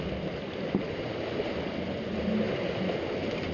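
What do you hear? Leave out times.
Rushing river water churning and splashing through a rotary screw fish trap's turning cone, with wind buffeting the microphone.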